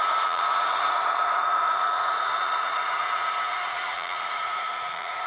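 Model freight train rolling past: a steady hiss with a thin whine running through it, slowly fading as the locomotives move away.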